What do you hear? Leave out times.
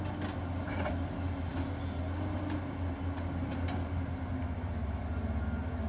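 Diesel engines of JCB tracked excavators running under load while they dig and load earth into a tipper truck: a steady low drone, broken by a few sharp knocks.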